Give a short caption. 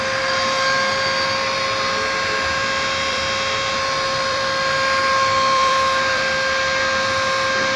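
Hydraulic power unit of a direct-push soil sampling probe rig running steadily under load with a constant whine while the sampler is pushed into the ground.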